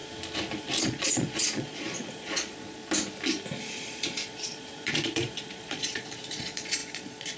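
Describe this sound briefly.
Small plastic and metal parts of an opened Panasonic Toughbook CF-P1 PDA clicking and tapping as they are handled with a small tool and a circuit board is worked loose: scattered, irregular sharp clicks and light knocks.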